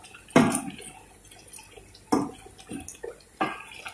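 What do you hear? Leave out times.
Wooden spoon stirring chopped vegetables and chicken in a stainless steel pot: light scraping and rustling, with four sharper knocks of the spoon against the pot.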